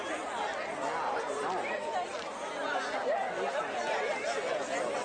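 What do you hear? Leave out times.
Crowd of children and adults chattering and calling out, many voices overlapping with no single speaker standing out.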